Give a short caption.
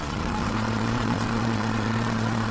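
An engine running steadily at idle.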